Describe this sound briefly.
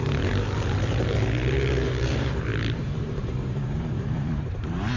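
Off-road motorcycle engines running and revving as dirt bikes ride through sand, the engine note rising and falling.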